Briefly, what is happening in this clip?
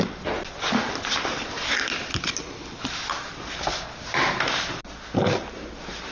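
A steel pry tool working the nailed leather heel off a Wesco boot: irregular cracks, creaks and scrapes of leather and nails as the heel is pried loose.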